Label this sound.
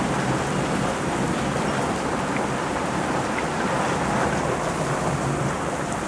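rainstorm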